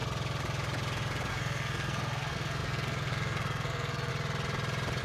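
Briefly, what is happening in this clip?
Small engine of a wooden outrigger fishing boat running steadily under way, loud and close.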